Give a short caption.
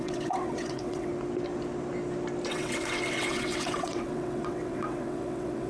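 Jaggery syrup poured through a small steel mesh strainer into a stainless steel pot.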